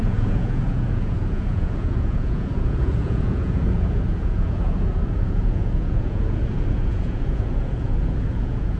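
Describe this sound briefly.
Steady city road traffic: cars passing on a busy multi-lane road, heard as a constant low rumble with no pauses.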